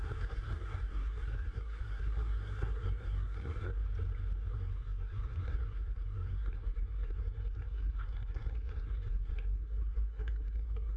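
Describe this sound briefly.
Small bush plane's piston engine and propeller running steadily while taxiing, mixed with heavy wind rumble on the microphone.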